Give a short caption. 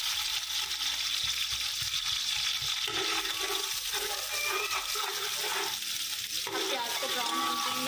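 Sliced onions sizzling steadily in hot oil in a large aluminium pot, with a metal spatula scraping and knocking against the pot as they are stirred.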